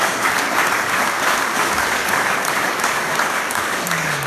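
Audience applauding steadily, a dense sustained clapping.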